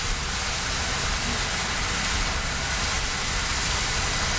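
Car cabin noise while driving in heavy rain: rain on the windscreen and body and tyres on the wet road, a steady rushing noise with a low rumble underneath.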